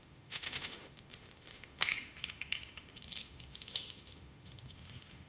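Small plastic capsule being pulled open: a quick run of plastic clicks and crackles about half a second in, the loudest part, and a sharp click a moment later. Then light scattered ticks and rattles as tiny pieces are shaken out of the little container onto the slime.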